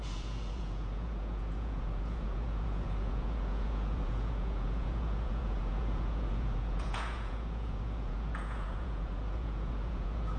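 Steady low electrical hum and hiss, with a few sharp clicks of a table tennis ball bouncing: one about six and a half seconds in and a couple near the end.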